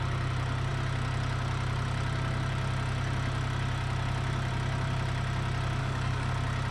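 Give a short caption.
Ford 1710 tractor's three-cylinder diesel engine running steadily while the tractor drives along.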